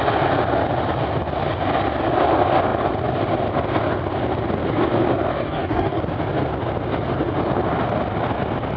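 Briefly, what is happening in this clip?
Airbus A330 jet engines running as the airliner taxis past: a steady whine over a broad roar.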